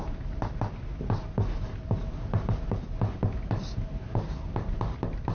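Chalk writing on a blackboard: an irregular run of sharp taps, about three a second, as an equation is written out.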